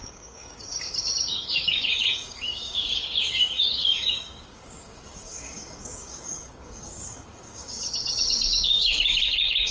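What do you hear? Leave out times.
Outdoor animal calls.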